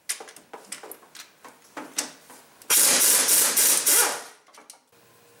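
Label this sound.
impact wrench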